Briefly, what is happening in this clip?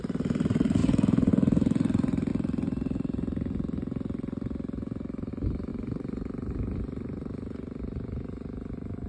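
An engine running with a rapid, even pulse.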